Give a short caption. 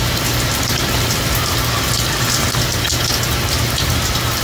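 Steady heavy rain falling, with scattered sharp drops and drips landing close by.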